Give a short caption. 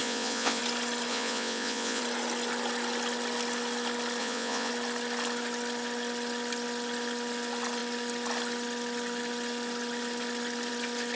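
Steady electric hum of small running motor equipment with a high hiss behind it, and a few short, faint clicks of scissors snipping tomato leaves.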